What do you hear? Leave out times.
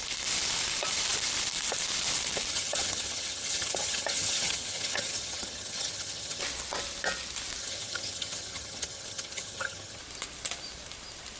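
Eel pieces and egg sizzling in hot oil in a wok, with a wooden spatula stirring and scraping the pan. The sizzle has scattered crackles and taps through it.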